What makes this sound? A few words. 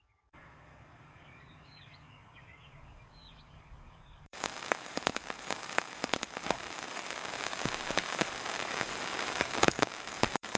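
fawn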